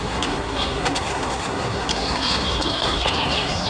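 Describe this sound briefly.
Outdoor park ambience: birds calling repeatedly in short bursts of notes over a steady background noise.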